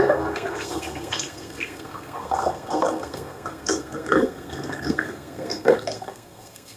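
Electric hot water pot dispensing hot water into a glass: a stream of water pouring, with a low hum from the pot's pump and a few light clicks, stopping about six seconds in.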